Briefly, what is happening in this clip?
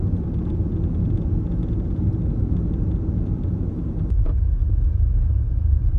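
Steady cabin noise from a Toyota HiAce van being driven: engine and road rumble with tyre hiss.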